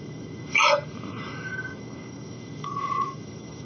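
A man makes one short, sharp throat sound about a second in, followed by faint brief noises near the three-second mark.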